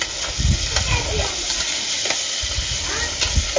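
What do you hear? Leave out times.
Food frying and sizzling in a small pan over an open wood fire, stirred with a metal ladle, with scattered clicks and low knocks.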